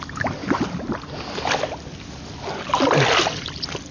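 Shallow paddy-field water sloshing and splashing as an eel trap is handled in it, with small clicks and a louder splash about three seconds in.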